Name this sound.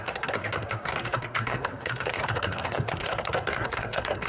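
typing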